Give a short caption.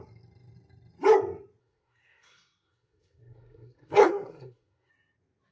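A dog barking repeatedly, about eight barks in all: two quick pairs, two single barks.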